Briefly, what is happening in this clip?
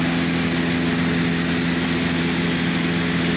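Cabin drone of a single-engine Cessna in flight.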